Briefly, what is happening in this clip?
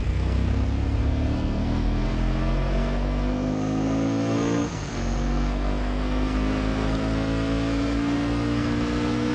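Classic racing sidecar outfit's engine at full throttle, heard from onboard with wind rush. It climbs through the gears.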